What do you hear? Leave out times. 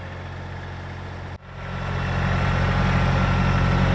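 John Deere compact tractor's diesel engine running steadily as it drives with a loaded front-loader bucket, with a thin high whine over the engine.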